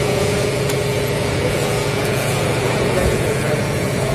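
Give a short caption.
Steady low mechanical hum, unchanging throughout, with a couple of faint short ticks.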